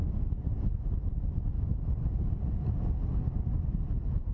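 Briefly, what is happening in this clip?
Airflow rushing over the glider-mounted camera's microphone during hang glider flight: a steady, loud wind rumble, heaviest at the low end.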